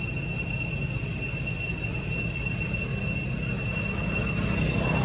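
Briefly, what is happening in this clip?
Insects droning in a steady high-pitched whine, likely cicadas, over a low steady rumble.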